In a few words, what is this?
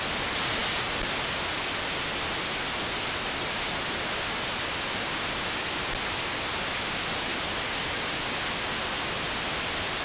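static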